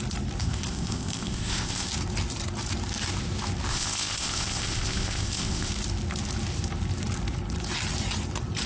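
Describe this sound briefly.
Foam-bead slime (floam) squeezed, kneaded and stretched by hand, the packed foam beads giving many small irregular crackles.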